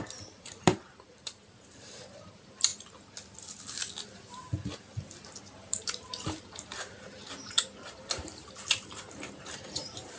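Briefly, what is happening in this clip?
Close-miked eating by hand: wet mouth clicks and chewing of rice and curry, with fingers squishing and mixing rice on a metal plate. The sounds are short, irregular clicks.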